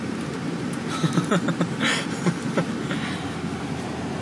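A car driving through snow, heard from inside the cabin as a steady low rumble of engine and road noise, with a short burst of voice about one and a half seconds in.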